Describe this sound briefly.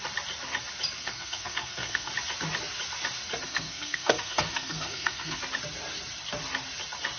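Ground pork and onions sizzling in a nonstick frying pan as a spatula stirs and scrapes through them.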